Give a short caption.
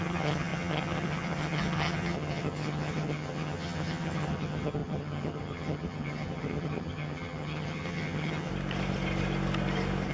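Steady low engine drone under a haze of outdoor noise.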